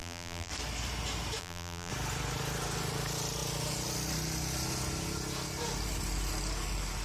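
Road traffic at an open railway level crossing: vehicle engines hum steadily as they pass, and a deeper low engine rumble from an approaching truck comes in about six seconds in.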